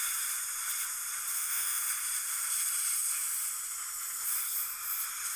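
Steady hiss of dental suction drawing air at the tooth.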